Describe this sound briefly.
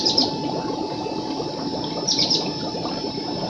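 Steady trickling and splashing of water in a fish pond.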